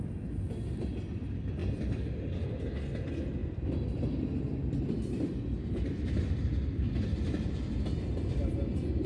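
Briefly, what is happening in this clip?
Union Pacific local freight train rolling past.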